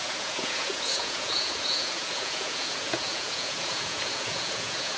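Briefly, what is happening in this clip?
Steady hiss of rainforest ambience.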